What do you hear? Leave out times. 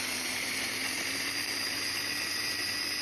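Dry bread pieces crackle and click as they are handled and tipped into a small food-processor bowl.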